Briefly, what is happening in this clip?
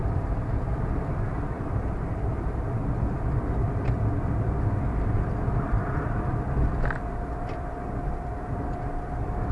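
A car on the move heard from inside the cabin: a steady low rumble of road and engine noise with a faint whine that rises slowly in pitch. A few short clicks stand out.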